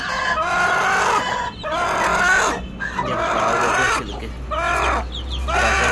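Hen clucking in a series of drawn-out calls that rise and fall in pitch, about one a second, over a low steady hum.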